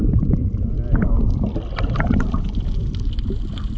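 Muffled underwater sound picked up by an action camera held below the surface: a steady low rumble of moving water with scattered clicks and crackles.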